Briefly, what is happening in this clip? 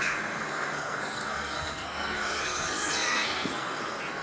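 Crow-family birds cawing repeatedly.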